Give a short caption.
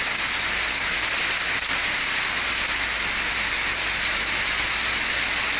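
Steady rain falling on roofs and a paved terrace.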